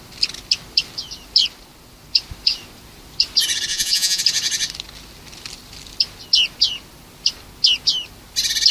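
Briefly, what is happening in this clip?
Bearded reedlings calling.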